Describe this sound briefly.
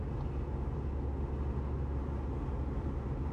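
Tuned Seat Leon FR cruising steadily at motorway speed, heard from inside the cabin: an even, low engine drone with tyre and road noise, with no revving or pops.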